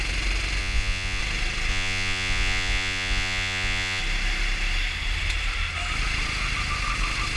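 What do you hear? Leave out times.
Racing kart's engine running steadily at speed, picked up by a camera mounted on the kart.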